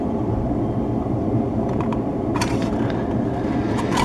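Steady low machine hum in a small room, with a few faint light clicks as hard styrene model-kit parts are handled.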